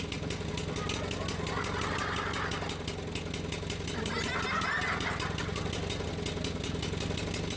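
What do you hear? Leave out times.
An engine running steadily at idle with a fast, even pulse.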